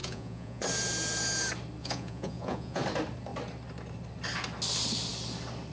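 Handheld electric screwdriver running for just under a second with a steady whine, driving a screw into a plastic scuba regulator second-stage housing. Sharp clicks of small metal parts being handled follow, and a shorter rushing noise comes about four and a half seconds in.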